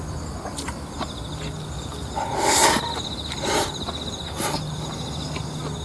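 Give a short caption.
Eating canned rice from a metal can with wooden chopsticks.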